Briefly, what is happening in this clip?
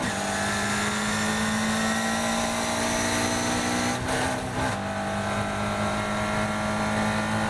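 Caterham Seven race car's four-cylinder engine heard from the cockpit, pulling hard through the gears.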